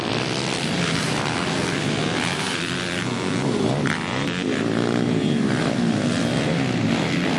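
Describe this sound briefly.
Several pit bike engines revving up and down as the bikes race, their rising and falling pitches overlapping.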